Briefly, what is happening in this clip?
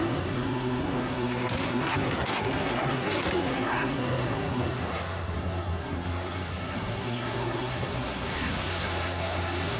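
Hitachi Zaxis 670LCR hydraulic excavator working: its Isuzu six-cylinder diesel runs steadily under load with a constant whine.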